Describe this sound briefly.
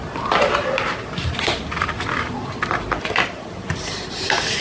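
A sheet of A4 paper being folded by hand: rustling and sliding as the hands smooth it, with several sharp crackles as folds are pressed and creased.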